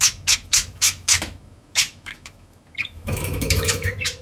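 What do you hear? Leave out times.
Two budgerigars chirping and warbling in bursts of rapid chatter.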